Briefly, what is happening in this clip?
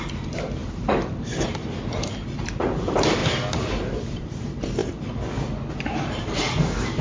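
Eating sounds: metal chopsticks and a spoon clicking and scraping against a plastic takeout container, with chewing and mouth sounds in between.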